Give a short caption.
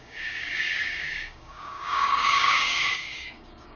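Pan pipes blown slowly, one breathy note at a time.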